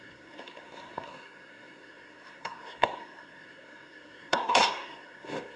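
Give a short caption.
A metal spoon knocking against a bowl.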